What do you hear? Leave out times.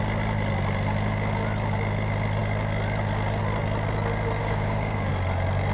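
Heavy diesel engines of earthmoving machinery running steadily.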